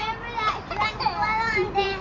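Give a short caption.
Young children's voices calling out and chattering while playing.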